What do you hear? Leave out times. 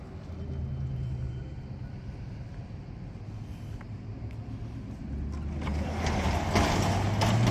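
2022 Mustang GT's 5.0 L Coyote V8 running through a Steeda H-pipe with the factory resonator removed, giving an old-school rumble. It idles steadily at the exhaust tips.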